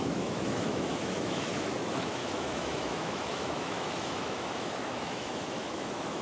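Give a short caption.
Ocean surf washing over shoreline rocks.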